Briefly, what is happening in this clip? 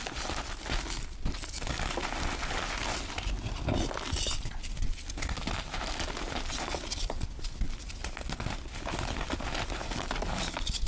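Coloured gym chalk blocks crumbling and cracking as hands crush, break and rub them: a continuous dry, gritty crumble with frequent irregular sharp snaps as pieces break off.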